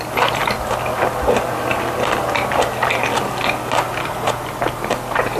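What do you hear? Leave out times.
A mouth chewing a bite of kimchi wrap, picked up close by a clip-on microphone: steady chewing with many short, irregular wet clicks of the lips and tongue.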